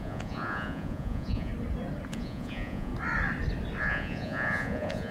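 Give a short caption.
Birds calling.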